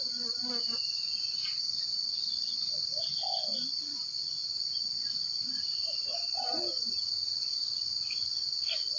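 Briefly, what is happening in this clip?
Steady high-pitched insect drone.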